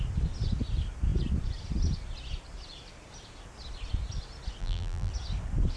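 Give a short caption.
Wind buffeting the camera's microphone in gusts, with small birds chirping again and again in the background.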